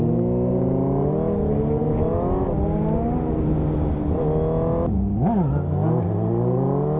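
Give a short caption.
Motor vehicle engines revving and accelerating, with more than one engine's pitch rising and falling at once.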